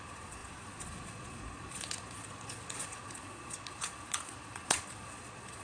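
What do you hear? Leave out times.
Small scissors snipping thin, stretchy plastic bag film, with light crinkling of the plastic in the hands: scattered short, sharp clicks, a few louder than the rest, over a faint steady room hum.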